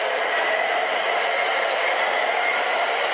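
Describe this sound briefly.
E5 series Shinkansen, coupled to an E6 series Komachi, departing and running past close by, gathering speed. A steady rush of wheels and air with a high whine that rises slowly in pitch.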